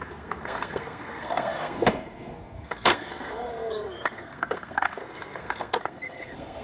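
Skateboard wheels rolling on concrete, with several sharp clacks of boards popping and landing. The loudest clack comes about two and a half seconds in, another a little before it, and one near the end.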